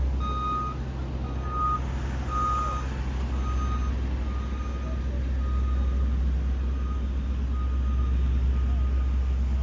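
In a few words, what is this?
reversing alarm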